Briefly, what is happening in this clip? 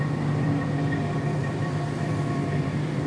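Steady machine hum with a low drone and a few fainter high tones, unchanging throughout.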